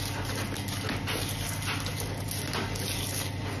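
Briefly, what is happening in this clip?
Thick slime being squeezed, stretched and poked by hand: scattered small sticky clicks and pops.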